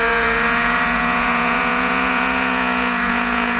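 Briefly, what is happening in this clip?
Tuned 50cc two-stroke racing scooter engine (Metrakit) held at high revs, heard from a camera on the scooter's tail.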